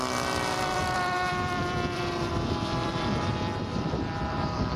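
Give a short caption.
Single-cylinder two-stroke petrol engines of two large-scale RC warbird models flying together, a Hurricane with a DLE 20cc and a Spitfire with a DLE 35cc, each turning a propeller. The drone rises and falls in pitch as the models pass and change throttle.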